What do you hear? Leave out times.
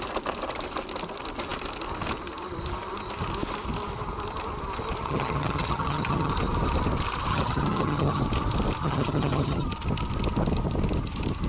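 Electric drive motor of a wheelchair's power front attachment whining and rising in pitch as it accelerates from a standstill, with the rumble of fat tyres on a dirt track growing louder as speed builds.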